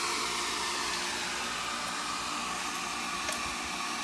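Steady mechanical whir with hiss, as from a running fan unit, even throughout.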